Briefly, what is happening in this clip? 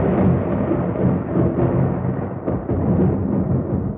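Thunder.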